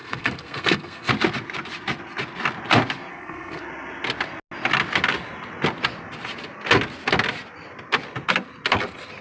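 Plastic dash trim bezel around the radio and climate controls of a 2007 Ford F-150 being pressed and snapped back into place by hand: a dozen or so sharp, irregular clicks and knocks, the loudest about 2.5 and 6.5 seconds in.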